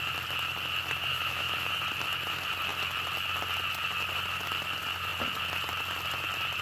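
Yanmar F215 tractor's diesel engine idling steadily, with a steady high-pitched chorus of frogs from the flooded paddy above it.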